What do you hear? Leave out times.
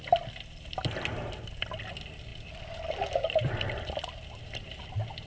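Muffled water sounds heard by an underwater camera as a snorkeler swims with fins: a steady low swirl and bubbling, with several louder, deep rushes of water.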